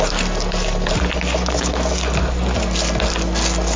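A spoon stirring rice, egg and spicy red sauce together in a paper bowl: scattered soft clicks and scrapes.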